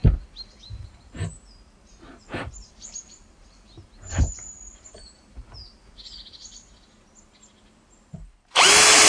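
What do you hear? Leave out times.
Wooden framing boards knocked and clunked as they are laid into place on a plank deck, with birds chirping faintly.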